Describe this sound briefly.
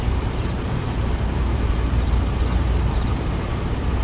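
Steady low rumble and faint hiss of quiet background ambience, with no distinct event.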